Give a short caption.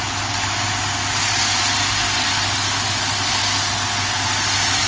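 Thin slices of beef sizzling in a hot nonstick frying pan, a steady even hiss, over a steady low hum.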